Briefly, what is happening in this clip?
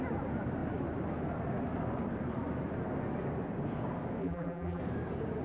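Steady background chatter of many people mixed with the general noise of a large hall.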